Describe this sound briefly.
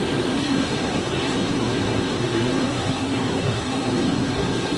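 Passenger express train coaches rolling slowly past at close range, giving a steady mechanical hum and whine with a couple of steady tones.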